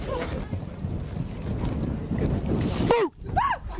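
Wind rumbling on the microphone over outdoor background noise, then two short rising-and-falling cries near the end.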